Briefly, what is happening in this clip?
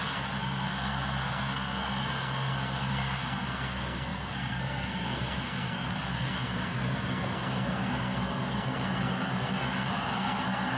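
Swedish Air Force C-130 Hercules's four Allison T56 turboprops on the landing roll.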